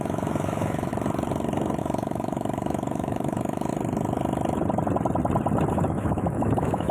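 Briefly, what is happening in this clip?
Motorcycle engine running while riding along a road, with wind rushing over the microphone.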